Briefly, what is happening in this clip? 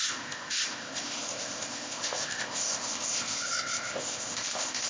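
Glass spice jars and a stainless steel wire rack being handled and set down, with scattered clinks and knocks.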